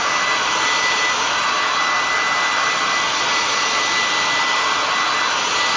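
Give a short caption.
Hair dryer switched on and running steadily.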